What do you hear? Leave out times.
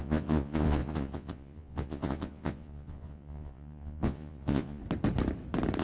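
Aerial fireworks display overhead: a dense barrage of shell bursts, many sharp bangs in quick succession.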